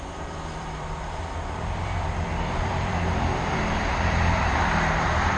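Passenger train running along the line, its low rumble and rushing wheel noise on the rails growing steadily louder as it approaches, from about a second in.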